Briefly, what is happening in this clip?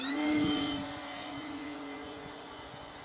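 Electric brushless motor and propeller of a HobbyKing Tundra RC plane flying past.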